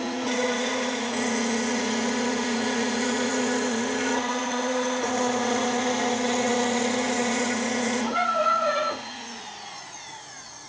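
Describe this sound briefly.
CNC router spindle running steadily while a tapered ballnose bit carves wood.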